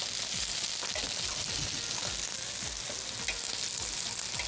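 Curry-sauced chicken wings sizzling on a grill plate, a steady frying hiss with small crackles throughout.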